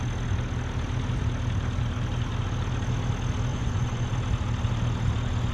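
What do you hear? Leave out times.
Vintage Ferguson tractor engines running steadily under load while pulling tillage implements through the soil.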